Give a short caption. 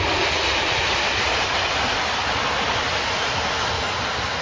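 Freight train passing: the DSB MZ-class diesel locomotive at the head goes by.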